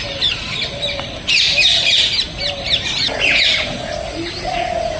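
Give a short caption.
Several small birds chirping in the trees: quick, high notes that come in bursts several times, over a faint outdoor background.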